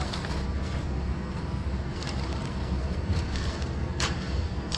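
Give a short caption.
Shovels scraping and knocking through wet concrete on a rebar roof slab, in irregular short strokes, over a steady low machine hum.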